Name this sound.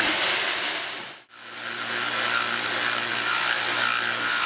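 core drill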